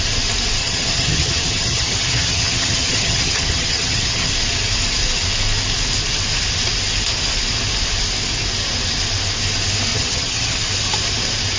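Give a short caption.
Noodles boiling in a steel pan of water: a steady bubbling hiss, with a few light clicks of metal tongs against the pan as the noodles are stirred.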